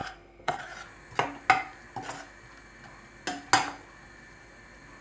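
Metal ladle stirring coconut paste into cooked cucumber in a stainless steel pot, clinking against the pot's sides about seven times in the first four seconds, then going quiet.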